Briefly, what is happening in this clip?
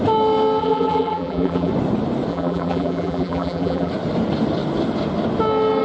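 ALCO diesel locomotive's horn sounding on one steady note from the head of the train.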